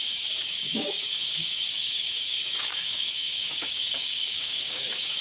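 Steady high chorus of insects such as crickets, with a few light sharp clicks of bamboo strips knocking together as they are threaded through a bamboo basket weave.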